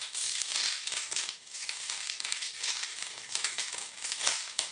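Crinkling and crackling of a wafer snack's wrapper being worked open by hand, a rapid, irregular run of small crackles.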